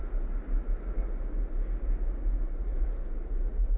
Tatranská Lomnica, Vysoké Tatry, Slovakia - Train in High Tatras (winter)
Narrow gauge electric train in snowy High Tatras (Stadler/ŽOS Vrútky) near road crossing in Tatranská Lomnica.
Slovensko, 21 January